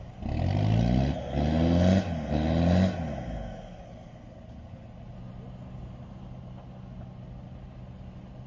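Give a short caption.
Off-road 4x4's engine revved hard in three spells, each with repeated climbs in pitch, as it pushes through mud and water. A steady low engine hum runs underneath.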